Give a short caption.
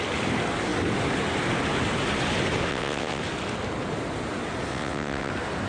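Ocean surf breaking and washing through the shallows, with wind buffeting the microphone; the rush of water swells louder several times as waves come in.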